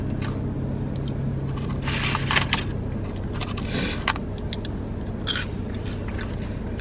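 Two short bursts of rustling and scraping, about one and a half and three and a half seconds in, from handling a hot sauce packet and fries in a paper carton. A steady low hum runs underneath in the car cabin.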